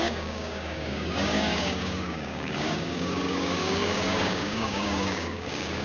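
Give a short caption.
Several four-cylinder demolition derby cars revving hard, their engines rising and falling in pitch over one another. Tyres spin and squeal, and a few sudden impacts come as the cars ram each other.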